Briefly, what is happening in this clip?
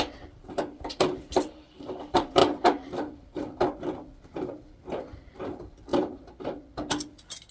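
Hand tools on a steel panel radiator: an adjustable spanner clicking and scraping as it tightens the bleed valve, and metal clinks as a bleed key closes the bleed screw. Later come repeated rubbing, creaking turns as the radiator valves are opened by hand.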